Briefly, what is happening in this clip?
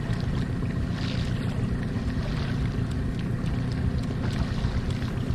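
Rubber dinghy under way on choppy water: a steady low engine hum, with wind buffeting the microphone and water splashing against the inflatable hull.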